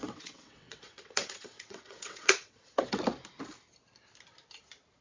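Cardboard packaging crackling and scraping as it is handled and cut with a box cutter: irregular sharp crackles, the loudest about two and a half seconds in, dying down for the last second or two.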